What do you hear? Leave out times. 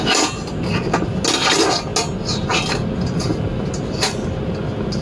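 Metal clinks and clatter of a wire cooking grate and metal plate being handled on a portable charcoal grill's steel bowl. They come in scattered bursts.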